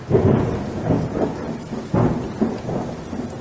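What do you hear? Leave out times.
Thunderstorm.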